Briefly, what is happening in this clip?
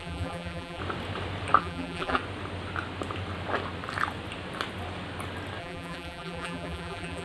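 Close-miked chewing.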